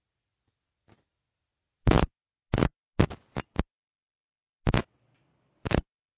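A string of short, sharp taps or knocks, irregularly spaced, starting about one and a half seconds in, with dead silence between them.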